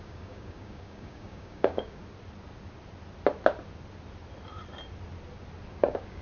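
Parts of a Fenix TK75 flashlight being handled and set down on a wooden table: a few light knocks and clinks, in quick pairs about one and a half and three and a half seconds in and once more near the end, as the tail cap comes off and the plastic battery carrier is drawn out of the tube.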